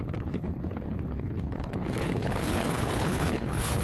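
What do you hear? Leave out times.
Wind rushing over the microphone from a moving car, a loud steady rush with frequent crackling buffets, over the car's road noise.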